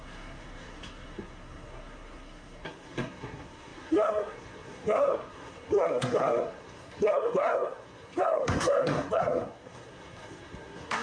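A woman barking like a dog: about eight short, pitched barks over the second half, with a few sharp knocks among them.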